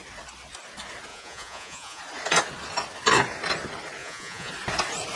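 A steel rule and marker knock against rebar clamped in a steel bench vise as it is measured and marked. Two sharp metallic clicks come about two and a half seconds in, the second louder, then a few lighter taps.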